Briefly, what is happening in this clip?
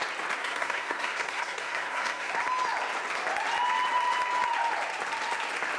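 Audience applauding, a steady patter of many hands clapping.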